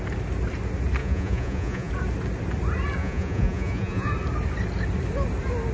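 Splash-pad sprinklers spraying water, a steady continuous hiss.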